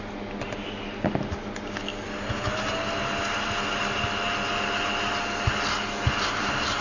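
Small battery-powered mini desk vacuum switched on about two and a half seconds in, its motor spinning up to a steady whine and running while it is pressed over a scratched-off card to pick up the shavings, with poor suction. A knock comes just before it starts.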